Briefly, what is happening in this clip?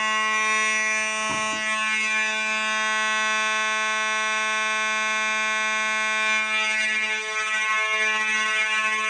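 Faraday 6120 electromechanical fire alarm horn strobe sounding a steady, unbroken horn tone. The panel is in alarm with its signals set to continuous rather than a coded or march-time pattern.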